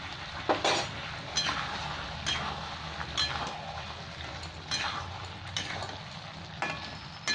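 A metal spatula stirring and scraping rice, fish and peas in a metal kadai, with a scrape or light clink against the pan about once a second.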